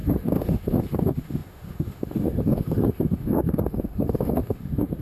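Irregular low thumping and buffeting from wind and chop hitting a small motor tender and the camera in its waterproof housing, with faint voices now and then.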